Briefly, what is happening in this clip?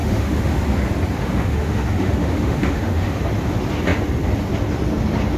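Metro escalator running: a steady low rumble with faint clatter from the moving steps.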